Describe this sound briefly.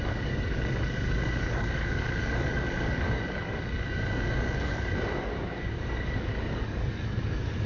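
Honda CRF motorcycle being ridden at a steady pace, the engine running under a heavy rumble of road noise, with a steady high whine that drops out briefly a few times.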